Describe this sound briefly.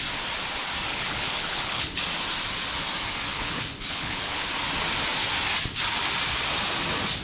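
Air-fed gravity-cup paint spray gun hissing as it sprays paint in passes over a truck hood.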